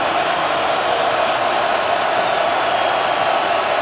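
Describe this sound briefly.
Large football-stadium crowd making loud, steady noise on an opponent's third down: a dense, even wall of many voices that neither swells nor drops.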